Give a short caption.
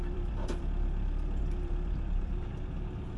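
Excavator diesel engine running steadily with a constant whine over its low drone, heard from inside the operator's cab.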